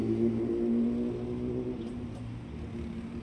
Soundscapes > Urban
Ambience Mexico Street Xochimilco
Ambience in Mexico City in tue Vaqueritos turnaround at the sidewalk with tourist guides from Xochimilco's canal making promotions.
vaqueritos, walla